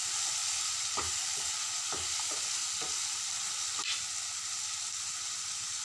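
Chopped vegetables sizzling in oil in a wok while a spatula stirs them, with a steady high sizzle and a few soft scrapes. One sharp tap about four seconds in.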